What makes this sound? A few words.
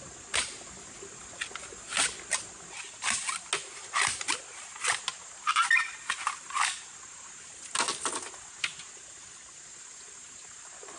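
knocking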